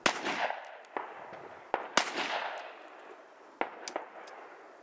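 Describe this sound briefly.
Handgun fired at an outdoor range.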